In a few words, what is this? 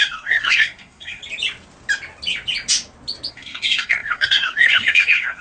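birds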